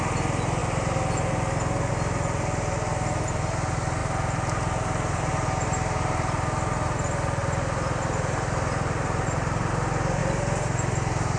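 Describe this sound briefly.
Steady engine drone from a truck hauling an excavator on a dirt road, mixed with the engine of a motorbike following close behind it.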